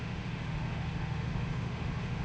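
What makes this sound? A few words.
tractor engine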